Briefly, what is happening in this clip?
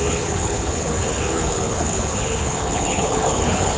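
Insects chirring steadily at a high pitch over a low rumble of wind, with a few sharp clicks.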